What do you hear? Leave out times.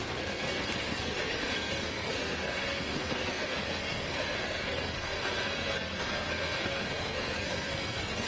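Freight oil train of tank cars rolling past a grade crossing, a steady loud rumble and clatter of wheels on rail joints, with a few brief high squeals from the wheels.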